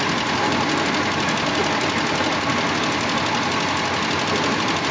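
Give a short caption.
1966 Oldsmobile Toronado's 425 cubic-inch V8 idling steadily just after starting, with a fast, even ticking clatter running through it.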